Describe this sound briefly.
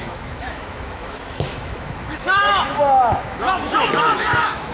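Players and spectators shouting across an open football pitch during play.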